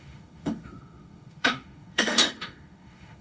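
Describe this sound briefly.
Hand ratchet wrench clicking as it is worked back and forth to undo an external Torx bolt.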